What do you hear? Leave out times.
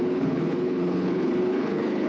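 Gen 3 6.0-litre LS V8 in a 1957 Chevy truck, heard from inside the cab while driving.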